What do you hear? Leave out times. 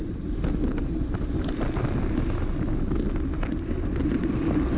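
Wind buffeting the microphone of a moving motorcycle, with the engine and road noise running steadily underneath.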